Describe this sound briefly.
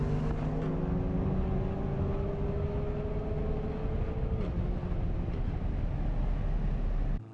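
Turbocharged 2.0-litre four-cylinder engine of a Stage 3 Volkswagen Golf R, heard from inside the cabin under hard acceleration. It is a loud low drone whose pitch climbs and falls back at each gear change.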